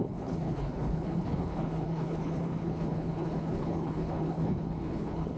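JCB loader's diesel engine running steadily with a low hum while the boom lifts a full bucket of lime. A short high beep sounds at the very start.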